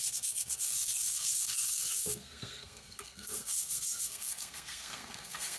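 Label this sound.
toothbrush scrubbing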